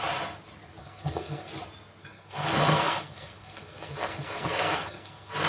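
Wire whisk stirring a flour mixture in a glass bowl: soft scraping and swishing in several uneven strokes.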